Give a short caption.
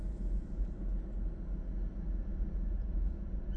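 Steady low rumble of a car heard from inside its cabin.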